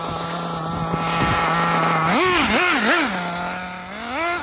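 Radio-controlled car's motor whining at a steady pitch, then three quick throttle blips that rise and fall about halfway through, and another rise and fall in pitch near the end.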